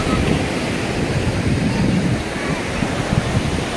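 Surf breaking and washing up a sandy beach, with wind buffeting the microphone in an uneven low rumble.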